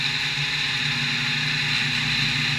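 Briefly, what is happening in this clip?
CNC milling machine running through a machining operation.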